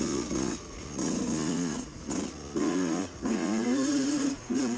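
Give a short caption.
Suzuki RM125 two-stroke dirt bike engine under way.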